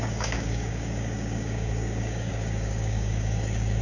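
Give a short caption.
New Holland Kobelco E50.2 mini excavator's diesel engine running steadily while the arm and bucket dig spoil out of a drainage ditch.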